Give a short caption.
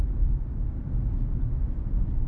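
A car driving, heard as a steady low rumble of engine and tyre road noise, with a few faint clicks.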